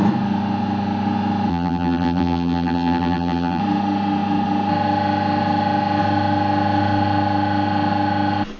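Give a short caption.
Electric auger extruder, a slow-juicer-type machine, running with a steady motor hum while it presses rice-cake dough out through its nozzle as a long strand for tteokbokki.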